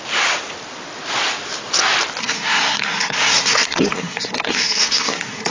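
Soft rustling and scratching with a run of sharp clicks and knocks, the loudest about three and a half seconds in. It comes from a cat rolling and pawing on a rug and from the handheld camera being knocked about.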